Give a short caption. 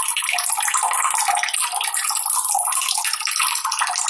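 Water trickling and splashing steadily, a continuous burbling wash of sound.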